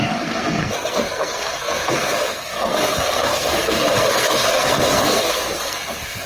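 Muddy river water sloshing and splashing as greater one-horned rhinoceroses wade out of it, dying away near the end as they climb onto the bank. There is one sharp click a little over two and a half seconds in.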